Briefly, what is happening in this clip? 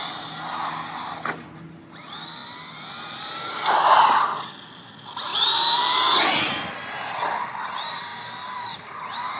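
Electric motor of a Traxxas Rally RC car whining up and down in pitch in repeated spells as it speeds up and slows across asphalt, with a few sharp clicks between.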